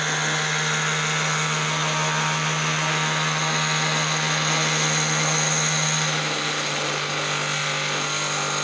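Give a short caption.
Small motor and fan of a homemade plastic-bottle vacuum cleaner running steadily: a constant low hum under a loud whirring hiss as it draws air in through the pipe nozzle.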